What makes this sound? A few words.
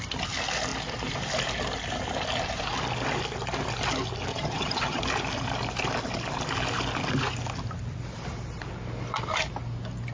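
washing parts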